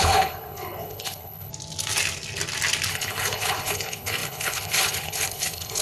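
A sharp knock just after the start, then a thin plastic bag crinkling and rustling for several seconds as it is handled.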